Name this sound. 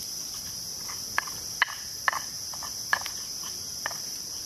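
mortar and pestle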